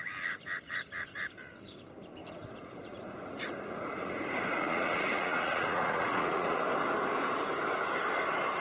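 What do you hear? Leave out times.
A flock of gulls calling: short, sharp calls scattered throughout.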